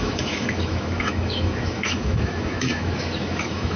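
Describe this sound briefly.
Metal spoon stirring dry nut and milk powder in a steel plate.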